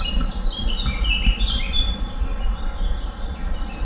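A songbird singing outdoors: a quick run of short, downward-sliding chirps for the first two seconds or so, then a few fainter notes, over a low steady rumble.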